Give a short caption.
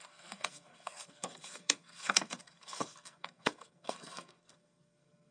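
Black cardstock being folded and pressed together by hand as the box panels are stuck onto double-sided tape: irregular bursts of rustling, crackling and light taps with quiet gaps between.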